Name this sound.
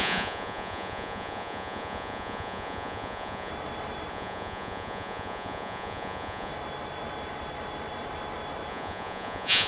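freight train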